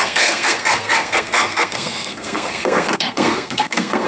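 Cordless drill driving a wood screw through painter's tape into a wooden board, running in short repeated bursts as the screw grinds into the wood. It is followed by a few sharp clicks near the end.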